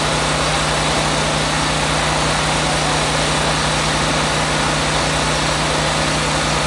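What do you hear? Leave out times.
An engine running steadily at idle: a constant, unchanging mechanical drone with a strong low hum.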